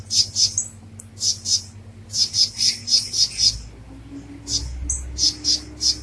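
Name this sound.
animal chirping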